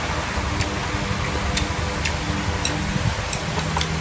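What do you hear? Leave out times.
Standing electric fan running with a steady hum.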